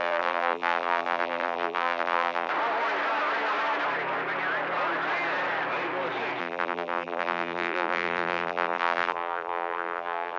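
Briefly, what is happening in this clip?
CB radio receiving channel 28 (27.285 MHz): voices of long-distance skip stations come through static and distortion, too garbled to make out, with steady tones humming under them.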